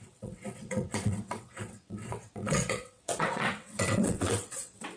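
Metal tool clatter: an open-end wrench clinking and scraping against the bolts and steel bracket on the angle grinder's head as the grinder is unbolted from its mount on a steel pot. Irregular clicks and scrapes grow busier in the second half, with one sharp metallic knock near the end.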